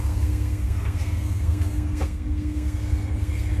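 Running noise inside a moving KMZ passenger lift car travelling at about 1.4 m/s: a steady low rumble and hum with one constant tone, and a faint click about two seconds in.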